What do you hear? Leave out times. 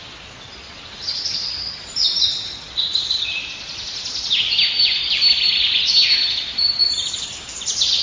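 Songbirds singing and chirping outdoors in repeated phrases of quick trills, sweeping notes and short high whistles, with brief quieter gaps between phrases.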